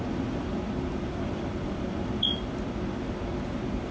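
A steady low hum with one short, high beep about two and a half seconds in.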